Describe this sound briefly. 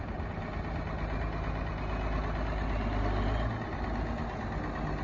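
International Farmall diesel tractor's engine running.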